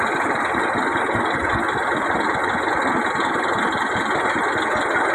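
Escorts Hydra 12 mobile crane's diesel engine running steadily.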